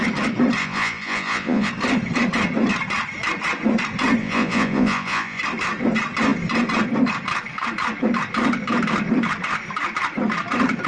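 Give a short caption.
Massed pambai drums, the Tamil folk pair of cylindrical drums struck with sticks, played together by a large troupe in a fast, dense, unbroken rhythm.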